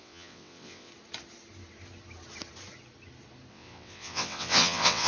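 Scattered taps, then a dense burst of rapid rattling clatter about four and a half seconds in, at a wire bird cage with a plastic trough feeder on it. A faint steady hum runs underneath.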